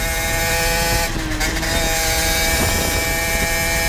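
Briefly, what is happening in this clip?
Generic Trigger SM 50's 50cc two-stroke engine through an aftermarket Turbokit exhaust, pulling hard under way: the pitch climbs and drops back at each gear change.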